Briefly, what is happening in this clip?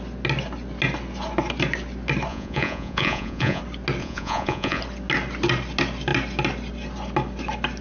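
A spoon stirring glue and food colouring in a plastic bowl to make slime.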